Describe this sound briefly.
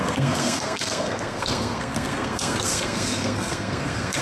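Eating by hand.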